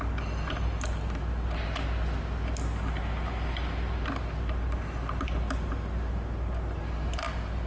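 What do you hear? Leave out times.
Irregular small metallic clicks and ticks of hand tools and bolts as supercharger hold-down bolts are fed into the engine and started, over a steady low hum.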